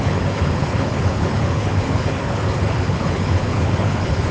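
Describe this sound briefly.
Steady low rumble with a hiss over it in the cockpit of an Airbus A320 full flight simulator: the simulated engine and airflow noise of the aircraft in flight.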